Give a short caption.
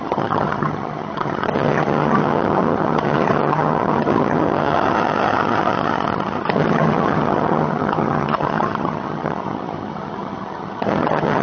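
Aerial fireworks display heard from about a quarter mile away.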